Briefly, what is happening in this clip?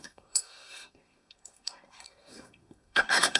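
Close-miked mouth sounds of someone eating ramen noodles and sausage.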